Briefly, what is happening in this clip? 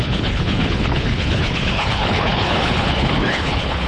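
Steam excursion train's riveted steel passenger coach rolling along at speed, a steady rumble and clatter of wheels on the rails.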